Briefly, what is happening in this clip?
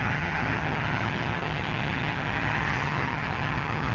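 Road traffic on a wet road: a steady hiss of tyres on wet asphalt over a low engine hum.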